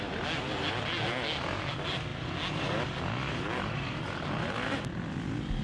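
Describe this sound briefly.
Enduro dirt bike engines revving continuously, their pitch rising and falling as they climb through mud and over obstacles.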